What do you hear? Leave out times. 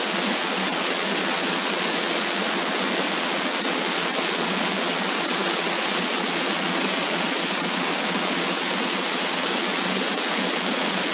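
Steady, unchanging hiss of filtered noise, like static, with no game sound in it.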